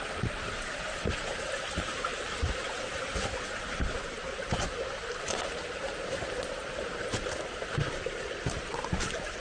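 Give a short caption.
A small mountain stream trickling steadily over rocks, with irregular clicks of footsteps on a stony trail.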